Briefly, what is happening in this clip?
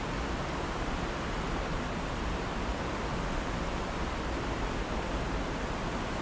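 River rapids rushing steadily over boulders, a constant even wash of whitewater.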